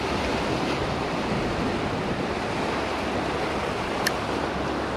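Shallow Gulf surf washing in over the sand, a steady hiss of small breaking waves, with one faint click about four seconds in.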